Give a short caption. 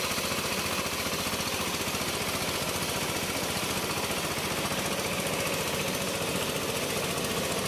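Engine-driven rice mill running steadily while milling palay (unhusked rice): a fast, even engine beat under a constant hiss of the grain passing through the machine.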